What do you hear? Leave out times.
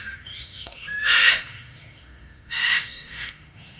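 Parakeet giving short chirping calls, about six in all.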